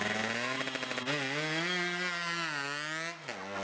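Yamaha F1ZR (FIZ R) underbone's two-stroke single-cylinder engine revving: it runs steadily, climbs sharply about a second in, holds high with a wavering pitch for about two seconds, then drops back near the end.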